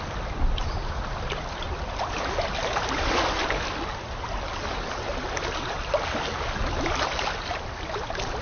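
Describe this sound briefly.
Nature-sound ambience of running water.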